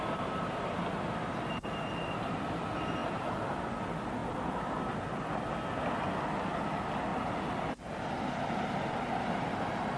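Steady city ambience, a rumbling haze of distant traffic, played back from a VHS tape recorded at LP speed in mono. The sound briefly dips twice, about two seconds in and near eight seconds.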